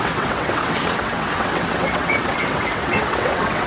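Steady rain on wet ground, an even hiss with a few faint tick-like drops.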